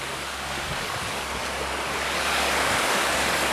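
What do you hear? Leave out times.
Small sea waves breaking and washing up over a sand and pebble shore.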